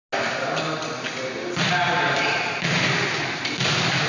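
A ball bouncing on a hardwood gym floor three times, about a second apart, each bounce echoing briefly in the large hall, with voices murmuring.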